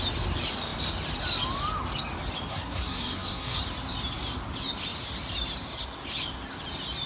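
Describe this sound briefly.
A chorus of birds chirping without a break in the tree canopy.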